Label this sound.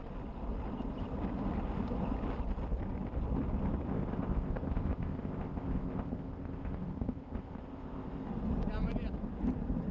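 wind noise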